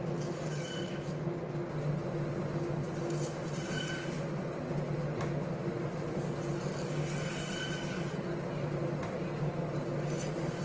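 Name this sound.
band saw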